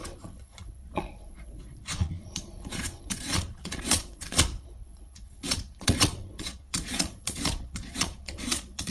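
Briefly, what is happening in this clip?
Cassava root being shaved on a handheld vegetable slicer.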